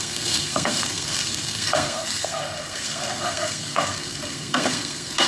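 Wooden spatula stirring fried rice in a nonstick frying pan over a low sizzle, with about six sharp knocks of the spatula against the pan.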